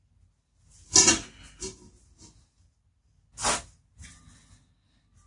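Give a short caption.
A plastic scoop scraping citric acid out of a plastic tub and tipping it into a stainless steel pot of water. It makes a few short scrapes and rattles.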